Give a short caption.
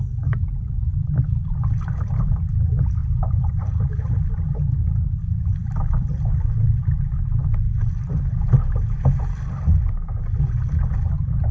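Small waves lapping and slapping against a fishing kayak's hull.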